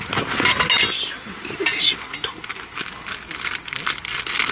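A metal spoon stirring milk tea in a metal camping pot, clinking against the pot's sides, with a few louder clinks in the first second and lighter scraping and clinking after.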